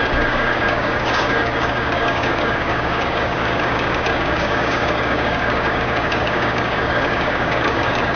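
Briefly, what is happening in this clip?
Victor lathe turning the built-up end of an electric motor rotor shaft with a cutting tool: steady machine running with cutting noise.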